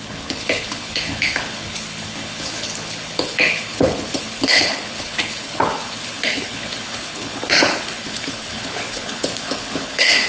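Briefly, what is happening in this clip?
A metal fork mashing and stirring cream cheese with wild garlic in a glass dish, its tines scraping and clicking irregularly against the glass.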